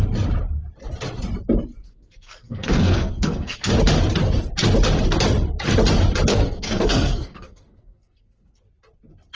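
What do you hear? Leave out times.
Repeated heavy blows and crashes as a barred iron window grille is battered out of a masonry wall with a long-handled tool.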